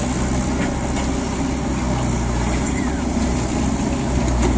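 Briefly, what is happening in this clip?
Diesel engine of a dumper truck running steadily with a constant low hum.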